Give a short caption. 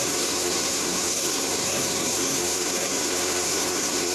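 Compressed-air paint spray gun hissing steadily as it sprays paint onto a car body, over a steady machine hum.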